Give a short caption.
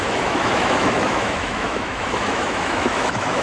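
Small waves breaking and washing up a sandy beach.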